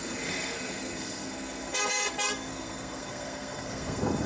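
A car horn sounds two short beeps in quick succession about two seconds in, over steady background noise with a faint low hum.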